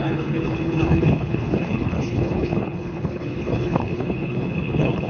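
Steady engine and road noise heard from inside a moving bus on a highway, with a thin high tone running over it.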